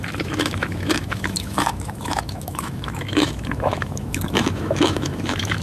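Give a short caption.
Close-miked chewing and wet mouth sounds of someone eating raw fish sashimi and nigiri sushi.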